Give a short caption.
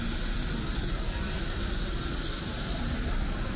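Steady outdoor rumble with a hiss over it and no distinct events.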